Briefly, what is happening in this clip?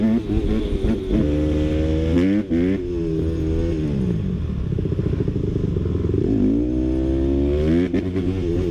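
Dirt bike engine being ridden hard, its revs climbing and dropping back again and again over a steady low rumble.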